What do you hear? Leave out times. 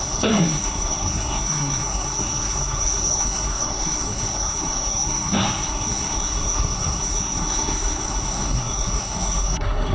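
Dashcam audio from a car stopped on a snowy street.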